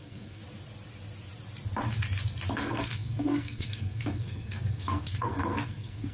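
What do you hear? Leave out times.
Cashews, onion and chillies sizzling steadily as they fry in ghee in a pan.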